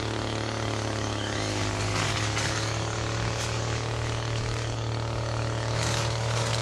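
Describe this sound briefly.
Small engine running steadily at one even pitch, with short rustles of brush now and then.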